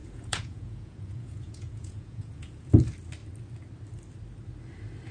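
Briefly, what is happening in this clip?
Packaging on a desk calendar being picked at and crinkled while it is being opened.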